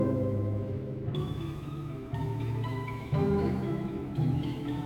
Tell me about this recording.
Inside the small newly renovated church. The sound of a string quartet, performing a composition by Bojan Vuletic during Asphalt Festival. soundmap nrw - social ambiences and topographic field recordings